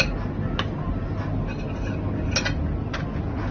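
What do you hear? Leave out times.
Cutlery and dishes clinking against each other and the wire racks as a dishwasher is loaded: a handful of sharp separate clinks.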